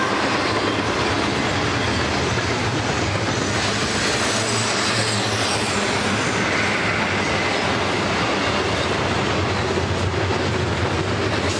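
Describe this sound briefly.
Double-stack intermodal train's container-laden well cars rolling past: a steady rumble and clatter of steel wheels on rail.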